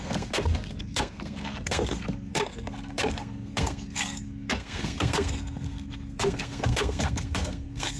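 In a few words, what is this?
cleaver chopping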